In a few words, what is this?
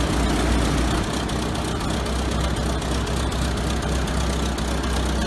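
truck engine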